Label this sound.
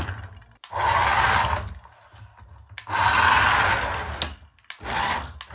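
toy RC car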